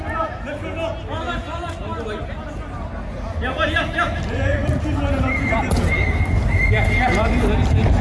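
A five-a-side football game in play: faint shouts and calls from the players, and a few sharp thuds of the ball being kicked, one about five and a half seconds in and another near the end, over a steady low rumble.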